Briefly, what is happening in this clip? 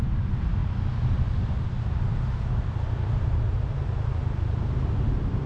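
Steady low road rumble with wind on the microphone.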